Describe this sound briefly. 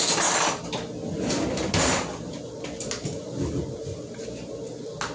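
Cutlery and dishes clattering.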